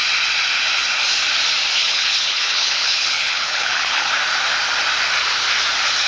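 Steady rushing hiss of the Mirage volcano attraction's waterfalls and steam clouds, heard through an old camcorder recording.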